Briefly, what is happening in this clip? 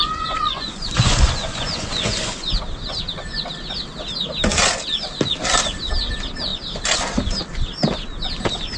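A steel shovel scraping soil out of a metal wheelbarrow and dumping it, a dozen or so separate scrapes and knocks.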